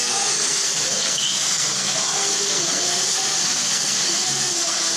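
Steady high hiss of outdoor background noise, with faint distant voices and a single short bird chirp about one and a half seconds in.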